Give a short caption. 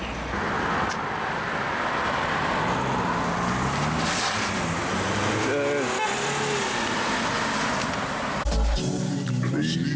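Honda Civic FN2 Type R's 2.0-litre four-cylinder VTEC engine pulling away under acceleration.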